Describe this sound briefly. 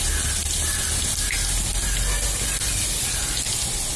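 Sliced onions, fried to the right stage, sizzling steadily in hot oil in a large pan while a slotted ladle lifts them out to drain.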